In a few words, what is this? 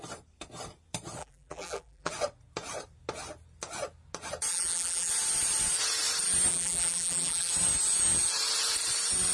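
power tool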